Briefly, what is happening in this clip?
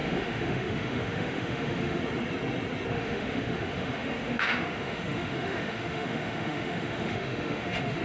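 Steady rushing noise of a large aluminium pot of dal and rice cooking over the heat, with four short sharp metallic clinks of utensils against the pot, the last as a ladle goes in to stir.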